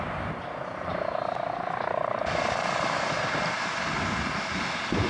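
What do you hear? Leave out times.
Aircraft engine droning in the distance.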